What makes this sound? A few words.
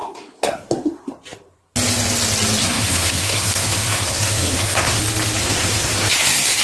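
frying food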